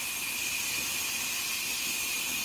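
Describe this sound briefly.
Horizontal band sawmill running steadily with a high, whining hiss, and a few single wooden knocks from planks being handled.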